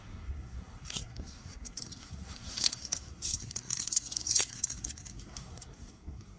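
Handling noise from landing a small hooked fish and working a plastic fish-grip tool: scattered clicks and rustles, the sharpest about two and a half seconds in, over a steady low rumble.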